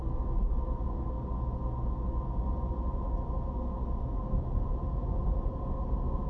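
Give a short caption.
Steady road and engine noise inside a moving car: a low tyre-and-engine rumble on tarmac, with a faint steady whine above it.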